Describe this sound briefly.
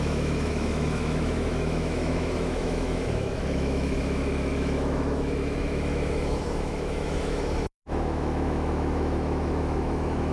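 Motorcycle engine running steadily while riding, under rushing wind noise. The engine note shifts a few times.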